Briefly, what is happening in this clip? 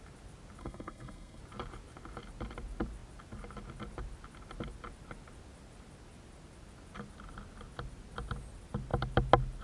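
Great tit pecking at grain and hopping about on a wooden feeder tray: irregular light taps and clicks in bursts, the loudest cluster.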